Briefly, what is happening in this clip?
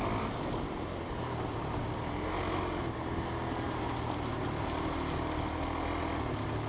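Honda trail bike engine running steadily under way on a rough, rocky dirt track, with wind rush and small knocks and rattles from the bike over the stones.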